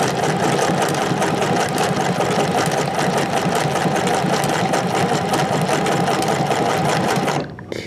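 Vintage sewing machine running steadily at speed with a rapid, even clatter of needle strokes as it sews a dense zigzag satin stitch. It stops suddenly near the end.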